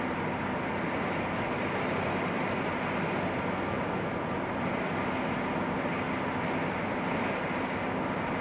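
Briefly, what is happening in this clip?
Car driving at road speed: steady engine and tyre noise.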